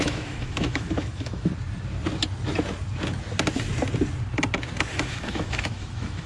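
A hard plastic Hemi V8 engine cover being handled and worked into place over the intake, knocking, scraping and clicking against the engine parts in many small taps, over a steady low hum.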